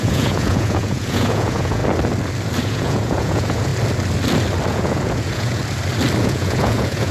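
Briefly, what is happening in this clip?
Kolecer, Sundanese wooden wind propellers on tall bamboo poles, spinning in the wind with a steady low drone, mixed with wind buffeting the microphone.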